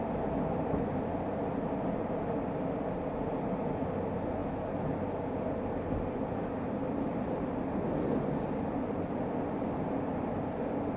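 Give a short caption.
Interior running noise of a Fukuoka City Subway Series 2000 car with Hitachi GTO-VVVF traction control: a steady rumble of wheels and motors at speed.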